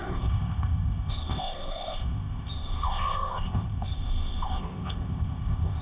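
A dog whining in a series of high, falling whines, about one a second, over the low steady rumble of the truck's engine.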